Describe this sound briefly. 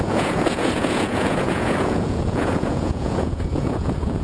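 Wind buffeting the microphone of a camera mounted on an Opel Speedster at track speed, over the car's engine and tyre noise.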